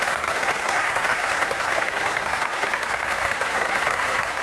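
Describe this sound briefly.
Studio audience applauding: many hands clapping in a dense, even stream.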